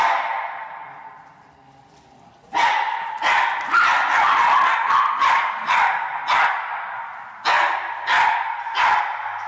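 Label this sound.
dog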